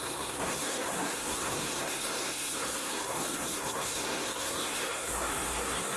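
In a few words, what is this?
wire wheel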